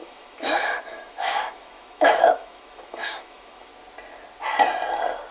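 A person coughing and breathing hard in five short bursts, the third the loudest, while gulping down a can of fizzy cola without stopping.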